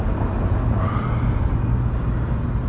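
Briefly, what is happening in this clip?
Steady low rumble of road traffic.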